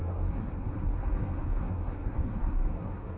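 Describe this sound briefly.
Car engine and tyre noise heard from inside the cabin.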